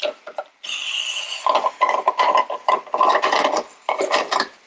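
A plastic screw-on fuel filler cap of a 1998–2002 Honda Accord being unscrewed by hand. There are a few light clicks, then a brief hiss about a second in as the fuel tank vents its pressure. A run of rasping scrapes follows as the cap's threads turn.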